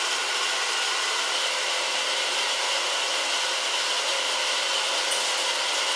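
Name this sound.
motor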